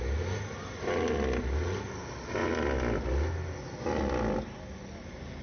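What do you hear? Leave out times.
Big rig trucks driving past one after another, their engines running.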